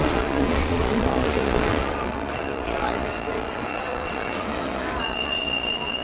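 Railway carriage wheels squealing on the rails in a station: several steady high-pitched squeals set in about one and a half seconds in, over a low rumble.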